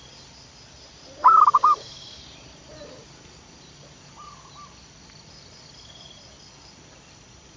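Zebra dove (perkutut) giving a short burst of rapid cooing notes about a second in. Fainter, similar short coos follow from further off, around the middle and again near the end.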